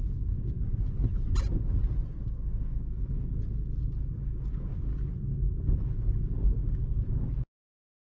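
Cabin sound of a 2022 Mini Cooper S with its 2.0-litre four-cylinder petrol engine, crawling slowly over a rutted dirt road: a steady low rumble of engine, tyres and suspension, with a brief squeak about one and a half seconds in. The sound cuts out abruptly to silence about a second before the end.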